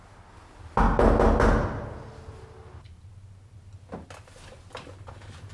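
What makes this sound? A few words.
knocking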